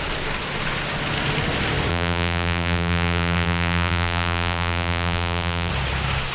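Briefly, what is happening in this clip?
Case IH tractor pulling a rotary stalk shredder through corn stalks: the engine runs steadily under load beneath a dense, even rushing noise from the shredder chopping the stalks.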